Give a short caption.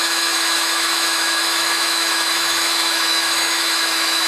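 Electric drill spinning a spring-loaded cylinder hone in the oiled bore of a Briggs & Stratton single cylinder, knocking the glaze off a rough cylinder wall.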